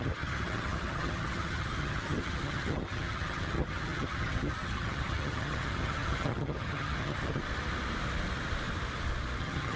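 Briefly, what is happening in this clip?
Wind buffeting the microphone over the steady running noise of a safari jeep driving along a dirt track: engine and tyre noise under a heavy wind rumble.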